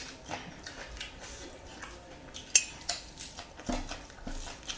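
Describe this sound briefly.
Close-up eating sounds: fingers scooping rice and fish curry from ceramic plates, with irregular clinks of metal rings against the plates, and chewing.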